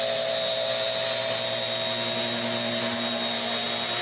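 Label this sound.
orbital sander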